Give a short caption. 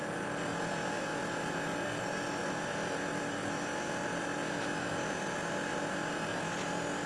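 Tormach 8L CNC lathe running, its spindle turning a brass bar while gang-mounted tools drill and turn it under flowing coolant.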